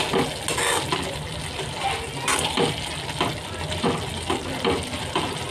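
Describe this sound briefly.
Metal spoon stirring noodles in a hot metal wok, clinking and scraping against the pan at an irregular pace over a low sizzle.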